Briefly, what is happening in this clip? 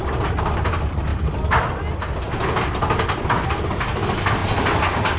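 Big Thunder Mountain Railroad mine-train roller coaster running on its track and climbing a lift hill.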